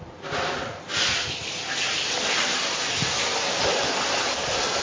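A steady rushing hiss, like running water, starts about half a second in, grows much louder about a second in, and then holds.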